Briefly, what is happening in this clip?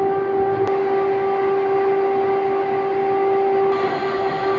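Steady, loud whine of machine-shop machinery, a constant pitched drone over a bed of mechanical noise.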